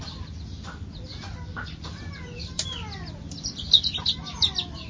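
Birds calling: several falling calls about two seconds in, then a burst of high chirps with sharp clicks near the end, the loudest part.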